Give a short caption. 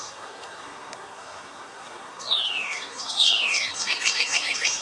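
Male northern cardinal singing.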